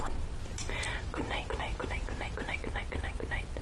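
Soft whispering: a quick run of short whispered syllables through the second half, with a single sharp click just under a second in.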